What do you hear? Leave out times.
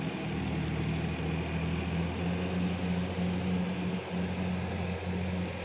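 Sonalika DI 50 RX tractor's diesel engine running steadily under load, pulling a rotary implement through wet paddy-field mud.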